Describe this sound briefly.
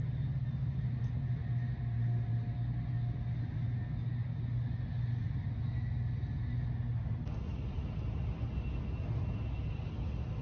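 Cabin noise of an N700A Tokaido Shinkansen running at about 280 km/h: a steady rush of running noise with a faint high whine.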